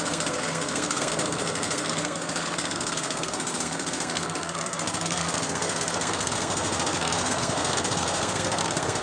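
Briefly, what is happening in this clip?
Two-stroke gasoline engine of an RC gas boat running steadily out of the water on its stand.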